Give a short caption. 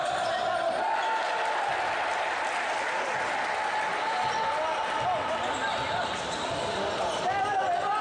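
A voice holding long, sung-sounding notes that step up and down in pitch, with frequent short thuds beneath.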